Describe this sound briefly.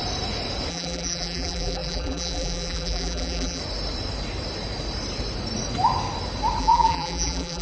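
Insects trilling steadily at a high pitch, with a bird giving short, clear calls in three bouts.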